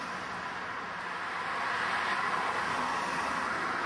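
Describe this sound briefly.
Road traffic: cars and trucks driving past one after another, the noise swelling and fading with each pass.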